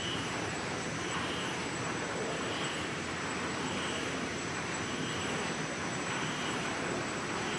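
Large cloth batching machine running steadily as it winds a big roll of glass-fibre woven cloth: a continuous mechanical drone with a faint swish recurring about once a second and a thin high whine over it.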